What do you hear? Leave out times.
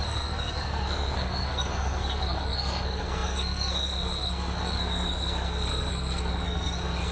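Bulldozer's diesel engine running steadily under a constant high squeal from its steel tracks.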